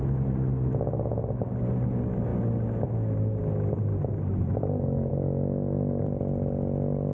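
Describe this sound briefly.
Vespa scooter engine running under way, its pitch rising and falling gently with the throttle.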